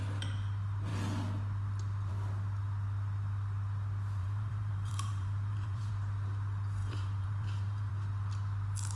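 A steady low hum, with faint clicks of fingers and cucumber pieces against a plate, and a crisp crunch of raw cucumber being bitten near the end.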